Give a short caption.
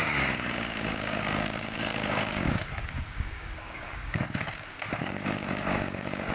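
Robin NB411 brush cutter's small two-stroke engine running.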